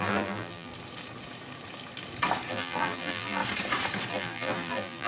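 Popcorn kernels sizzling in hot oil and melted butter in an aluminium pot, not yet popping. From about two and a half seconds in, a wooden spatula stirs them, with quick scraping clicks against the pot.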